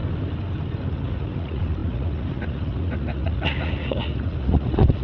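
Ski boat's inboard engine running steadily, a low drone with wind and water noise, and a loud thump about five seconds in.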